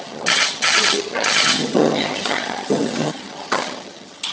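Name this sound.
camera shutter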